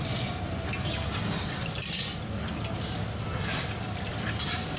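Steady low rumbling background noise with a hiss, and a brief brighter rush of noise about two seconds in.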